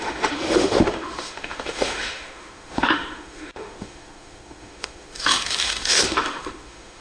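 Worn sole and heel layers of a cowboy boot being torn and pried off with pincers: a string of short tearing and cracking sounds with quiet gaps between, the loudest about two thirds of the way in.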